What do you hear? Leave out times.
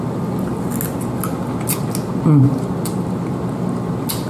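Boiled blue crab shell being picked apart by hand and nibbled, giving irregular crisp clicks and snaps.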